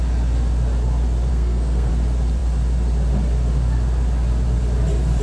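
Steady low engine-like rumble with no distinct events.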